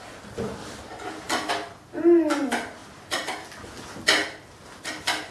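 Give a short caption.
A toy spoon and plastic dish clinking and knocking on a table, about eight separate clatters spread unevenly.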